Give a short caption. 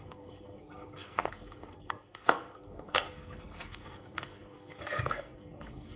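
Light handling noise of small packaging: scattered clicks and taps as a small box is opened and its contents are lifted out.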